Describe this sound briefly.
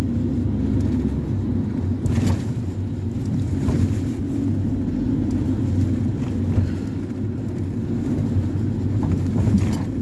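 Ford Transit minibus on the move, heard from inside the cabin: a steady engine and road rumble.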